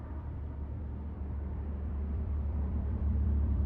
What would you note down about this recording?
in the Bridge, Traffic Sound, Zoom H2n MS+XY